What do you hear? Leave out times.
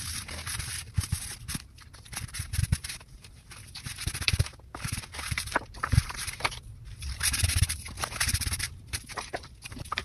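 Irregular paper rustling and rubbing as loose oil-soaked book pages are lifted and shifted, and a tissue wipes excess mineral oil off them, with scattered small taps and handling clicks.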